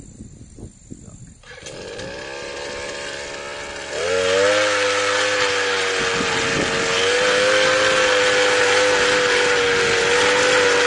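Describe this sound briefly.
Petrol brush cutter fitted with a cultivator attachment.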